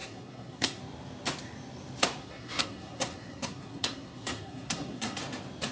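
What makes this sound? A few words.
cloth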